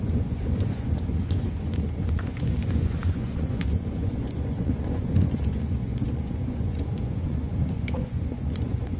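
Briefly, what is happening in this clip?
Wood fire of split planks burning: a steady low rumble of flames with scattered sharp crackles and pops.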